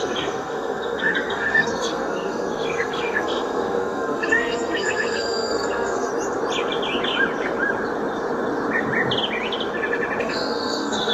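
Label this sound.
house finch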